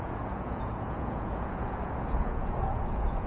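Outdoor riverbank ambience: a steady hiss with wind rumbling on the camera microphone, growing stronger and gustier about two and a half seconds in, and a few faint high bird chirps.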